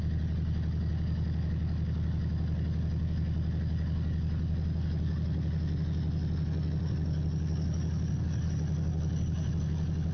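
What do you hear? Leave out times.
2TE10M diesel locomotive's 10D100 two-stroke opposed-piston diesel engine running hard under load on a rheostat test, its exhaust stacks sounding a steady deep drone.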